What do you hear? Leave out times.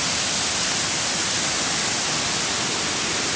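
Rushing water of a small rocky mountain stream and waterfall, a steady loud hiss.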